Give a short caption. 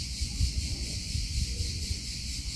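A steady, high-pitched chirring chorus of insects runs throughout.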